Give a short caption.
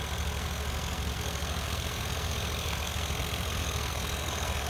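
Small vintage Allis-Chalmers tractor's engine running steadily at low throttle, a low, evenly pulsing beat that holds level throughout.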